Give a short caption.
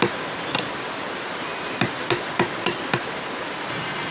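Hammer striking a chisel to cut holes in a green bamboo tube.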